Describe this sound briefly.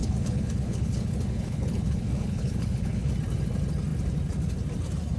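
Fuji Rabbit scooter's FE52 air-cooled single-cylinder engine idling steadily with a low, even rumble.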